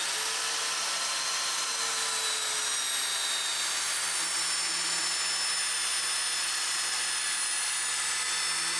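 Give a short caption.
Handheld electric belt sander running steadily.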